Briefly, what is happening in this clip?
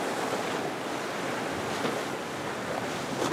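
Choppy ocean surf washing and breaking, with wind blowing across the microphone.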